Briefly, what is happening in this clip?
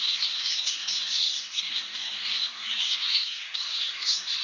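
Birds chirping continuously in a dense chorus of short calls over the steady hiss of falling rain.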